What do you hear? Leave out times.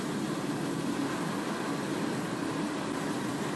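Steady rushing noise of a lit blacksmith's forge fire with its air blast running, continuous and without rhythm.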